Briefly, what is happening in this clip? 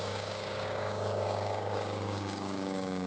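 Single-engine propeller light aircraft climbing out just after takeoff and passing low overhead. The engine and propeller grow louder, drop in pitch as it goes over.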